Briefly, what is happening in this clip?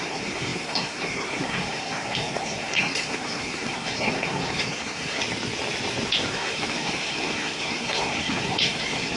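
Battered tempeh deep-frying in hot oil in a wok: a steady sizzle with irregular crackling pops.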